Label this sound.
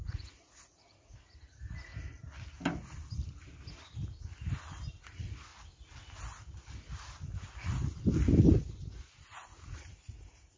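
wheelbarrow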